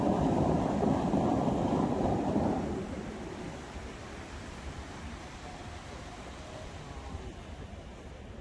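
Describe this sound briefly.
Bellagio fountain jets spraying high and water crashing back into the lake.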